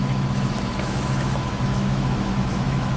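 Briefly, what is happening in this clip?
A coonhound licking and lapping at a block of ice floating in a steel pot of water.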